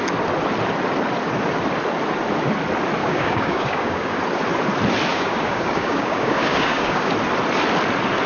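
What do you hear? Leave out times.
Shallow freestone stream rushing over rocks through a riffle close by, a steady full rush of white water.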